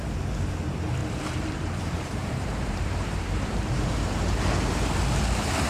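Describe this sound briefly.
Steady wind buffeting the microphone over the sound of waves on open water.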